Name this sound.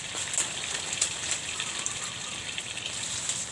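hose water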